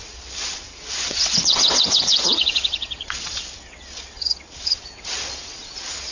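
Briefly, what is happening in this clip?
Countryside ambience: birdsong.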